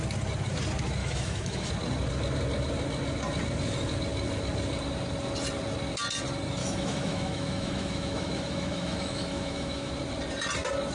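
Metal pieces clinking and clanking as they are handled: one sharp clank about halfway through, then a cluster of clanks near the end, the loudest among them. Under them runs a steady low machine hum.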